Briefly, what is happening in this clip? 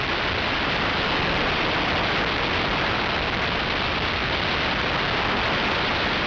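Zagi-type RC flying wing heard from its own onboard camera in flight.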